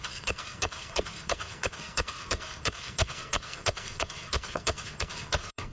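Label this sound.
mortar and pestle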